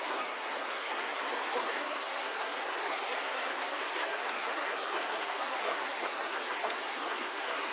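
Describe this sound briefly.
A river flowing with a faint, steady rush of water.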